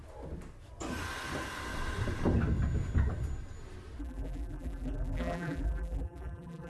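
Inside a Nishitetsu 5000 series electric train: a sharp air hiss, then thuds as the pneumatic sliding doors close. Near the end a low hum with faint rising tones begins as the train starts to move off.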